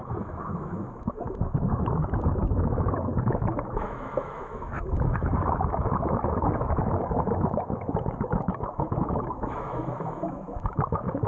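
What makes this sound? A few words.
underwater water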